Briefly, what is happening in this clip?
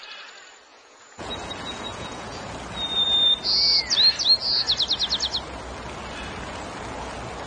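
Small wild birds chirping and calling: short thin downward whistles, scattered chirps and brief trills.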